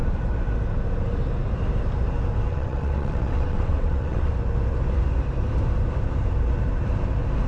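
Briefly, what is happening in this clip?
Volvo semi-truck driving, a steady low rumble of engine and road noise with a faint steady whine over it.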